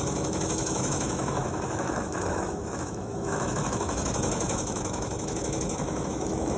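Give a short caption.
Vermeer FT300 stump grinder's engine running steadily under load while its toothed cutter wheel grinds into a tree stump, the level swelling a little as the wheel bites.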